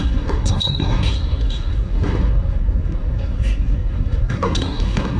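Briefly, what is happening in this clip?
Tennis balls struck by rackets and bouncing on an indoor hard court during rallies.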